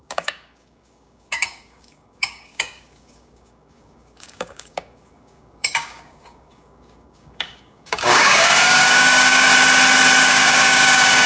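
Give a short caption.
Food processor grinding raw chicken mince with spices and herbs into kofta paste.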